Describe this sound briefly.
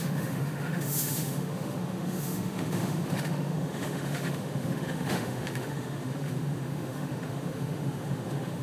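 Steady low rumble of a car driving on a paved road, heard from inside the cabin, with a few short knocks.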